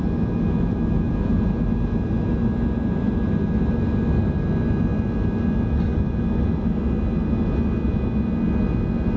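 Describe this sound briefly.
Airbus A319 jet engines spooling up to takeoff thrust, heard from inside the cabin.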